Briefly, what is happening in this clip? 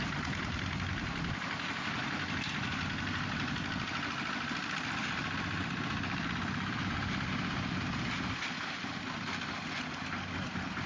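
Single-cylinder diesel engine of a Kubota ZT155 two-wheel walking tractor idling steadily with an even, fast chugging pulse.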